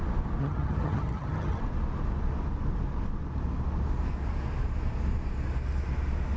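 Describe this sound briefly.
Audi TT 8N's 1.8-litre turbocharged four-cylinder heard inside the cabin.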